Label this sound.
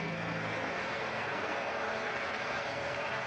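aircraft engine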